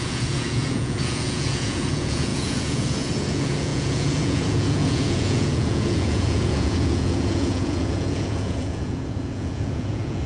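Loaded coal train passing: steel wheels rolling on the rails under loaded coal hopper cars, with the steady drone of a diesel locomotive placed in the middle of the train. It is loudest around the middle.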